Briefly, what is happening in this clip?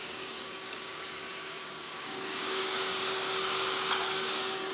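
Hoover Elite-style upright vacuum cleaner with a direct-air motor running steadily in tool mode, drawing air through its hose and wand on carpet: a steady motor whine over rushing air.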